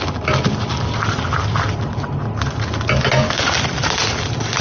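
Plastic bubble wrap crinkling and crackling in irregular bursts as it is snipped with scissors and pulled off a small glass, busier and louder in the second half.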